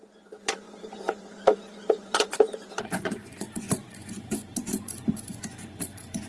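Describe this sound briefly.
Chef's knife shaving the skin off a butternut squash on a wooden chopping board: irregular sharp knocks and clicks of the blade and squash against the board.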